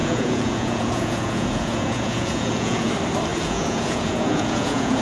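Steady, loud rumbling noise with a low hum beneath it, even and unbroken.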